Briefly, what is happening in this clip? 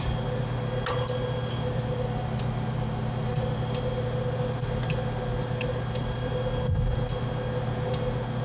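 Scattered computer mouse clicks, about a dozen at irregular intervals, over a steady electrical hum.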